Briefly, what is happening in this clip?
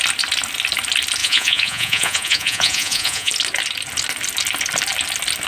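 Milkfish frying in shallow hot oil in a metal wok: steady sizzling with many small crackles and pops throughout. The fish is nearly done, browned and its moisture mostly cooked off.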